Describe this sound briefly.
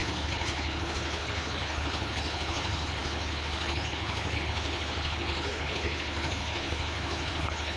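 A steady low mechanical rumble under a constant hiss, like an engine running nearby, holding at an even level.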